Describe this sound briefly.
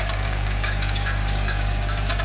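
Vibratory bowl feeder running, a steady low hum under a dense, continuous rattle and clatter of plastic microduct connectors jostling along its spiral track.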